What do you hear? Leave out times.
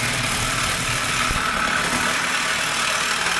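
Cordless reciprocating saw cutting through a rusted exhaust pipe, running loud and steady.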